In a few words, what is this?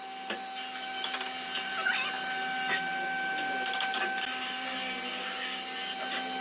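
wooden mallet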